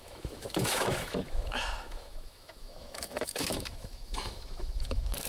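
Knocks and clatter from a fishing boat's deck hatch, likely the livewell lid, being unlatched and handled: a cluster of knocks about a second in, more around three and a half seconds in and a short one near the end. A steady low rumble of wind on the microphone runs underneath.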